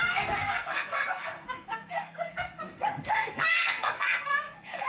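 A group of women laughing hard in bursts, with a loudest, high-pitched peak of laughter a little over halfway through.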